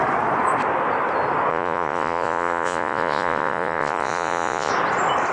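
Steady outdoor background noise of the marsh, with a few faint, short, high bird calls about two-thirds of the way through.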